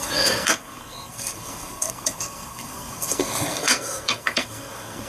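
Metal clinks and taps from hand tools and steel gearbox parts being handled on an opened R380 gearbox. There is a sharp clink under half a second in, another about three and a half seconds in followed by a few lighter taps, and faint ticks between them.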